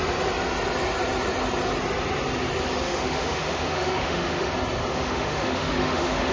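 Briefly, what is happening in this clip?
Large coach bus's engine running steadily at low speed as the bus reverses slowly.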